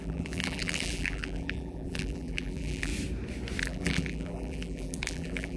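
Plastic zipper vacuum-sealer bag crinkling under the hand as its zipper is pressed shut and the air pressed out, with irregular small crackles and clicks.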